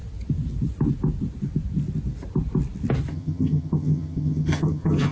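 Ballpoint pen writing on a paper worksheet on a hard surface: faint, irregular short scratches and taps as the letters are formed.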